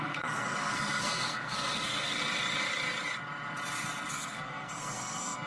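Turning tool cutting a spinning wood blank on a lathe: a continuous rasping scrape of steel on wood over the lathe's running motor, easing off and getting quieter about three seconds in.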